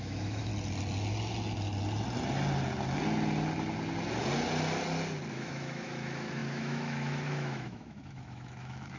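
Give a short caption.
Monster truck engine revving hard as it accelerates.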